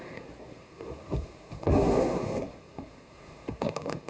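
Embroidery needle and a thick 12-strand length of cotton floss going through fabric stretched taut in an embroidery hoop. A sharp tap comes about two seconds in as the needle pierces the fabric, followed by a short rasp as the thread is drawn through. Fainter taps and ticks come before and after it.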